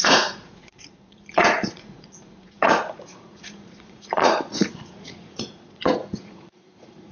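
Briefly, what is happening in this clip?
Plastic squeeze bottle of mayonnaise squeezed into a glass bowl.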